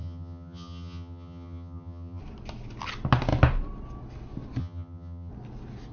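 Hands handling and unfolding a cardboard box, with paperboard flaps rustling and sliding. A louder knock comes about three and a half seconds in as the box is laid flat on the table.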